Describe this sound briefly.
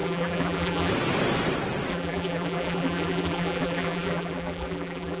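Steady heavy rain.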